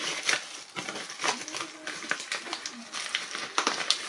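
Clear plastic wrapping crinkling and crackling as it is peeled off a gimbal's handle grip, in quick irregular crackles.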